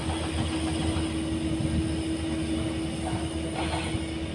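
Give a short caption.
Heavy diesel earthmoving machinery (dump truck and excavator) running steadily: a constant engine hum over a low rumble.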